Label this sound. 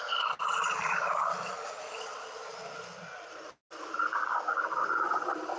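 propane torch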